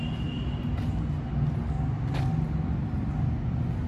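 Steady low background rumble with no speech. There is a faint thin high tone in the first second and two faint clicks, about one and two and a half seconds in.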